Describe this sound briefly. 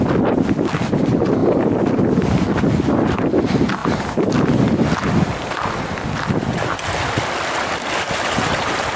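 Wind on the microphone with a steady rush of wind and water for about the first two-thirds.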